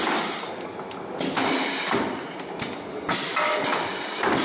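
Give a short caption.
Automatic filling and closing machine for plastic shell containers of tooth powder working in repeated cycles: many sharp clacks and knocks of shells and metal parts.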